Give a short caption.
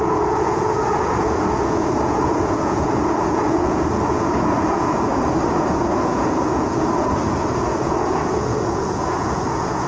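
Salvador Metro electric train heard from inside the passenger car, running with a steady rumble of wheels on rail and motor noise.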